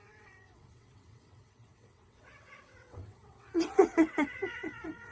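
House cat yowling. A faint short meow comes at the start. About three and a half seconds in, a loud, drawn-out yowl wavers and slowly falls in pitch: a protest call from a squabble between two cats, one pawing at the other.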